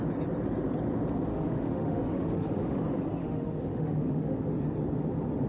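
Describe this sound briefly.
Steady cabin noise of a jet airliner in cruise, heard inside the cabin: a loud, even rumble of the engines and the airflow. Faint voices come through in the first part.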